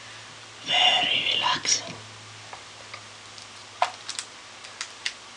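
Close-miked sounds of eating honeycomb from a plastic clamshell: a loud crackly burst lasting about a second starts about half a second in, followed by scattered sharp sticky clicks.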